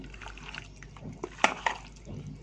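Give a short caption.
Wet squelching and squishing as a hand kneads raw chicken in a yogurt-and-spice marinade in a stainless steel bowl, irregular throughout, with a few sharp clicks against the bowl.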